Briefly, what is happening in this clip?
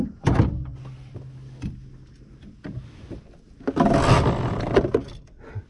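Yamaha 20 outboard motor being started.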